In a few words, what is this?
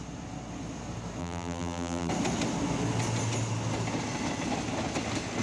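train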